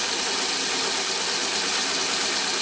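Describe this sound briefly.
Metal clicks and knocks from a chuck key and tools on a mini lathe chuck over a steady whirring.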